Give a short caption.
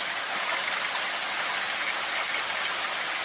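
Heavy rain falling steadily in a dense, even hiss.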